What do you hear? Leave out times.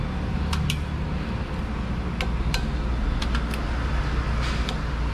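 Sharp metallic clicks and clinks from a torque wrench, socket and engine bolts, coming at irregular intervals as bolts are torqued to 80 newton-metres, over a steady low hum.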